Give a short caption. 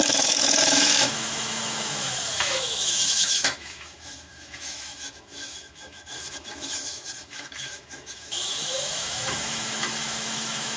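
Wood lathe turning a madrone bowl while a scraper shear-scrapes the outside.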